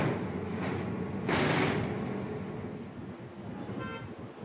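Large steel sheet scraping across the slatted bed of a CNC cutting table: a sudden loud scrape about one and a half seconds in that trails off, then a short metallic squeal near the end.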